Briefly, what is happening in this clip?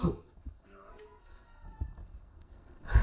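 A person laughing.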